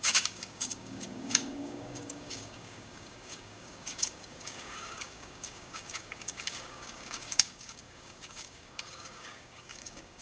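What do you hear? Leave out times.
Stiff insulating slot papers being handled and pushed into the steel slots of an electric motor stator, with irregular crisp scrapes, rustles and clicks as the paper drags through the slots.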